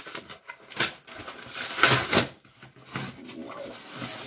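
Parcel packaging rustling and crinkling as it is opened and handled, with a few sharp knocks, the loudest about two seconds in.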